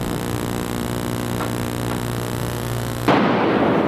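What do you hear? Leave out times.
A steady low engine hum.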